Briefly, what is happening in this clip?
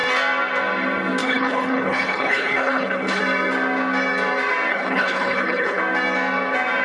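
Full peal of the church bells of St. Dionysius, Oberbeuren: all the bells swinging and ringing together, their strokes overlapping in a dense, steady clangour.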